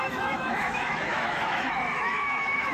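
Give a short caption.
A large crowd of young men shouting and cheering over one another.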